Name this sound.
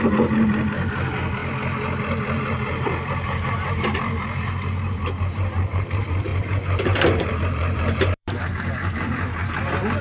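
engine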